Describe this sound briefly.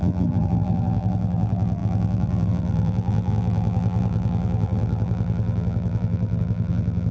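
2015 Harley-Davidson CVO Ultra Limited's Twin Cam 110 V-twin starting up and idling steadily through its stock exhaust.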